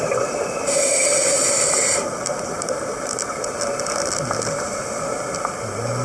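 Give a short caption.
Scuba breathing heard underwater through a regulator.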